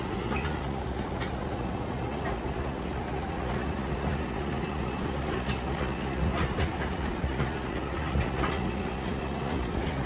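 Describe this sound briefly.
Massey Ferguson tractor engine running steadily under way, with scattered clanks and rattles over the top.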